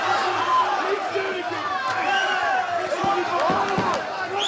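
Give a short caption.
Crowd of spectators at a kickboxing bout shouting and cheering, many voices at once.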